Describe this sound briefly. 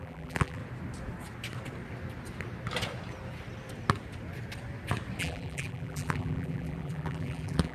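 Basketball bouncing on a hard outdoor court as a player dribbles, a series of sharp thuds at uneven intervals, over a steady low hum.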